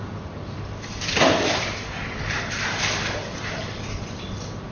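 Water splashing and sloshing in a polar bear pool: a rushing splash about a second in, then a few smaller splashes.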